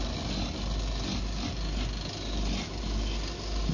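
Belt-driven wood lathe running with a steady low hum while a hand-held turning chisel cuts into a spinning wooden spindle, giving an uneven scraping, shaving sound.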